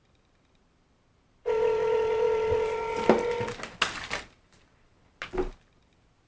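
Telephone ringback tone through a smartphone's speaker, one steady ring of about two seconds starting nearly two seconds in, as an outgoing call rings. A few clicks and a short knock follow.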